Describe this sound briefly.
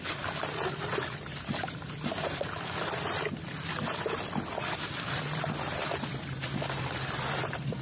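Hands crumbling and squeezing a dusty, gritty block over a tub of muddy water, with grains and chunks pattering and splashing into the water amid wet sloshing. The crunching and splashing runs on continuously, with small sharp pops scattered through it and a couple of louder splashes or cracks.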